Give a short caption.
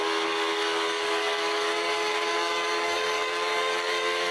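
Small boat motor running steadily, pushing a small aluminium jon boat.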